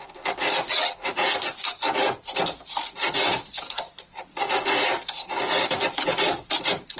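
Wide hand-pushed chisel paring across the end of a plywood plank, roughing down a scarf joint: a run of short, irregular scraping strokes of steel on wood.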